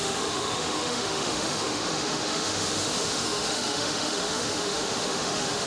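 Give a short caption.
Tractor-driven wheat thresher running steadily while wheat is fed into it: a constant mechanical din from the tractor engine and the belt-driven threshing drum.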